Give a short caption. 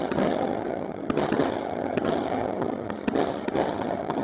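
Fireworks display.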